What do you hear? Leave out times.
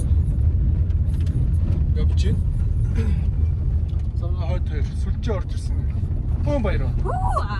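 Steady low road and engine rumble inside a moving car's cabin, with voices talking over it at times.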